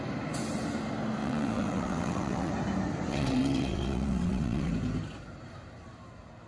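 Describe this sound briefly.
Fire engine driving past on an emergency response.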